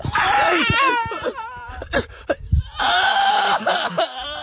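A young man's exaggerated wailing cry: two long wavering wails with a short pause between them.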